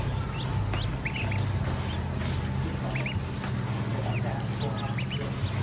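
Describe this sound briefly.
Newly hatched ducklings peeping: many short, high chirps scattered throughout, with a few light clicks, over a steady low hum.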